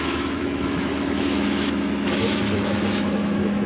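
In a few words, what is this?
aircraft engine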